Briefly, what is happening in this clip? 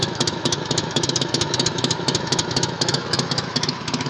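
Harley-Davidson Shovelhead 45-degree V-twin idling, heard close to its exhaust as a steady beat of firing pulses.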